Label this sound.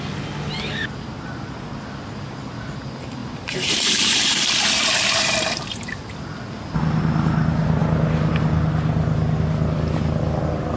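water tap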